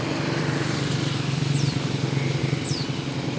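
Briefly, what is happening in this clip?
Small boat engine running steadily with a low hum as a motorized banca passes on the river.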